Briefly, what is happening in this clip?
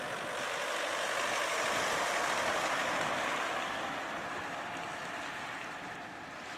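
A telephone ringing.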